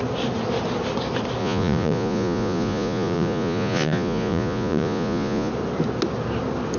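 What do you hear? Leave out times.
Honey bees buzzing around an opened hive, a steady hum throughout.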